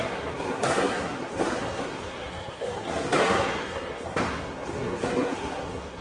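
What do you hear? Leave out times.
Squash rally.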